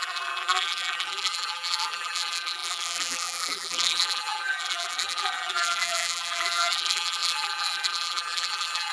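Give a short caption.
Makita trim router running at high speed as it cuts along the edges of a wooden cabinet door frame, its whine wavering in pitch as the bit takes load.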